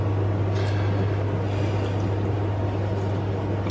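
Wooden spatula stirring flaked salt cod in simmering milky liquid in a frying pan: soft wet sloshing over a steady low hum.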